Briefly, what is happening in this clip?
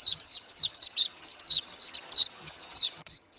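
A white-eye singing.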